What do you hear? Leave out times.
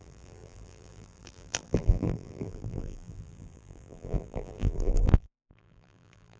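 Close handling noise from a freshly caught whiting held in a fish lip-grip.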